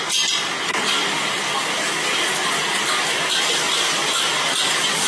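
Outdoor market street ambience: a steady wash of background noise with a few short, sharp clicks and clatters, the loudest just under half a second in and a cluster around three and a half to four and a half seconds in.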